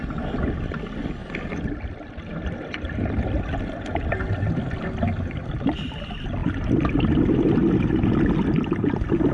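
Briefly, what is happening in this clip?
Scuba diver's regulator breathing heard underwater.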